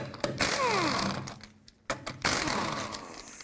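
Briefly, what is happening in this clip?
Half-inch impact gun with a 19 mm socket spinning lug nuts off a wheel: about five short bursts of hammering, each trailing off in a falling whine as the motor spins down.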